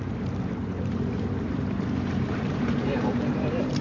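A motor drones steadily and low throughout, over a haze of wind noise.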